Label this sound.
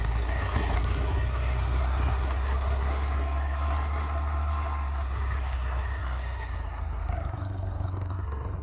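tractor engine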